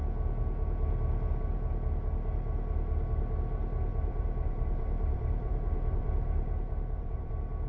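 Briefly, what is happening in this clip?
EMD GP38-2 diesel-electric locomotive idling: its 16-cylinder two-stroke EMD 645 diesel runs at a steady idle, a low, even drone with steady higher tones above it.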